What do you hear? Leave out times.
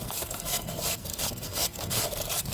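Ash gourd being grated by hand on a stainless-steel box grater.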